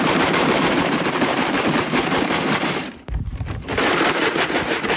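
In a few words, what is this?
jug of rocks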